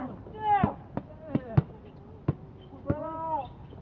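A basketball bouncing on an outdoor court, about five sharp bangs over two seconds, mixed with players' loud shouted calls.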